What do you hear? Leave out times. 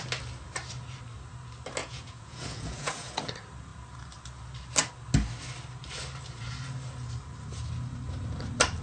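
Jigsaw puzzle pieces being handled, tapped and set down on a table: scattered light clicks and taps at an irregular pace, a few sharper ones standing out.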